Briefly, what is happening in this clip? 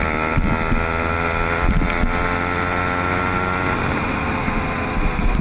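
Small 60/80cc motorbike engine buzzing under way.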